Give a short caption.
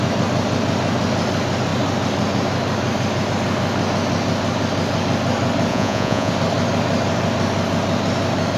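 Steady mechanical hum with an even hiss over it.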